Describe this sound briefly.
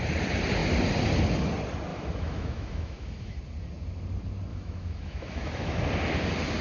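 Small sea waves breaking and washing up a sand beach.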